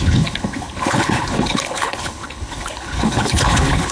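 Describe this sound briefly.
A hooked peacock bass thrashing and splashing at the surface beside the boat. Irregular splashes and sloshes come in clusters.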